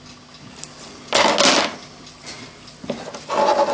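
Handling noise from a steel clock mainspring and pen being moved about and set down: two sharp clicks close together about one and a half seconds in, then a softer metallic scraping rustle near the end.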